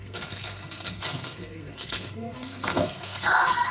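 A dog whining briefly in a high, bending tone near the end, over the crinkling of a foil snack packet being handled.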